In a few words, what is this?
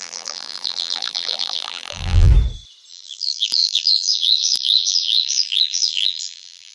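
bird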